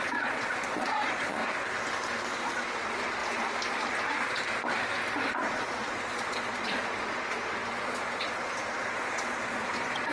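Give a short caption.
Sliced shallots and garlic sizzling steadily in hot oil in an aluminium wok while they fry until fragrant. A metal spatula scrapes and clicks against the wok as they are stirred, in irregular clusters.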